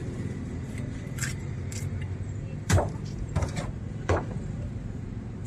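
Heavy machete blade chopping through a carp's body into a wooden stump block: three hard chops about a second and a half apart, starting about halfway through, with a few lighter knocks and taps between.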